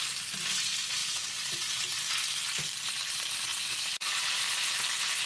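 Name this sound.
frying pan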